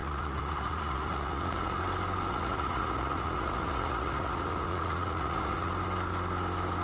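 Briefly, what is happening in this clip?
500 mini sprint race car's engine running hard at racing speed, heard from on board the car.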